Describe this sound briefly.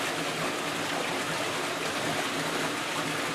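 Submersible sump pump running under water, its discharge spraying water up and splashing back down into a bathtub in a steady loud rush.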